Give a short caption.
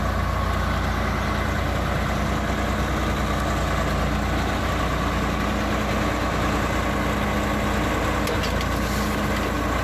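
Swaraj 855 FE tractor's diesel engine running steadily.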